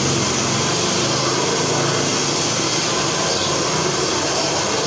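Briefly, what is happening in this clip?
Steady rushing noise of blown air from a running blower, unchanging in level throughout.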